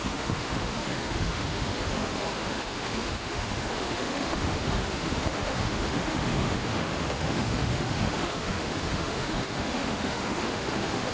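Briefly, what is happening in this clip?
Torrential rain in strong wind: a dense, steady hiss of heavy rain pouring down.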